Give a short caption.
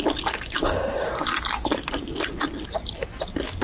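Close-miked chewing and crunching of spicy enoki mushrooms: a steady run of wet clicks and crackles from the mouth.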